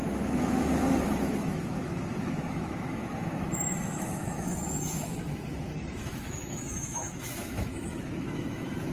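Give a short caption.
Automated side-loader garbage truck's engine running as the truck drives along the street.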